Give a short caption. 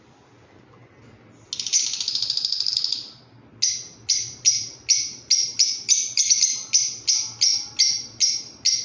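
Caged lovebirds calling.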